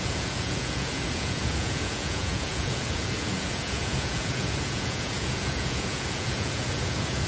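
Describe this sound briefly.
The Sendang Gila waterfall rushing steadily: an even, unbroken noise of falling water.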